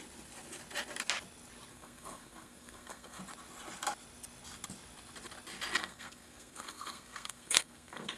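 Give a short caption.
Scattered clicks, taps and short scrapes of a screwdriver and small metal parts being handled while the casing of a milling-machine power feed is unscrewed and taken apart.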